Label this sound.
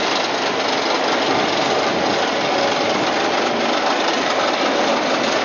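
roller coaster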